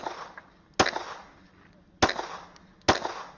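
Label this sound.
pistol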